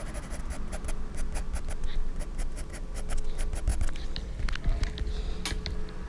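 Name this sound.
pencil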